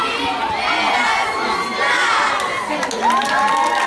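A large group of schoolchildren cheering and shouting together, many voices at once, swelling into one long held cheer near the end. Scattered hand claps join in during the second half.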